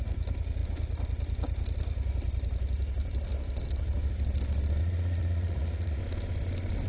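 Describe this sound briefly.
Yamaha Super Ténéré parallel-twin engine running at low road speed on a rough descent, with the bike knocking and rattling over rocks and ruts a few times.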